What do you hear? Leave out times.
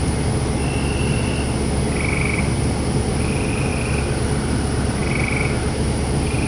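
Frogs calling.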